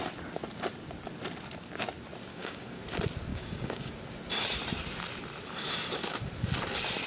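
Footsteps crunching on dry grass and gravel, with scattered clicks and rustles. A steady hiss comes in about halfway through.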